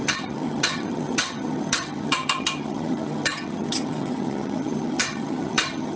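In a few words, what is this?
hammer on anvil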